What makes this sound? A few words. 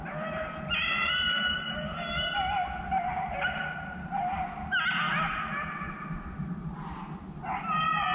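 beagle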